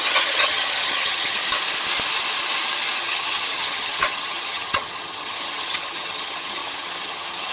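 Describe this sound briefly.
Cubes of marinated lamb searing in oil in a stainless steel pot: a steady sizzle. A few sharp clicks come from the stirring utensil against the pot.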